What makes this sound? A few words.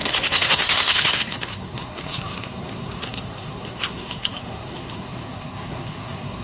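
cooking pot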